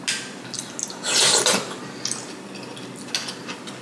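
Wet squelching and sharp clicks of fingers picking mussels out of butter sauce in a glass bowl, with a louder wet smacking burst about one and a half seconds in.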